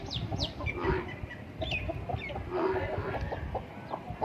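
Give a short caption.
Chickens clucking.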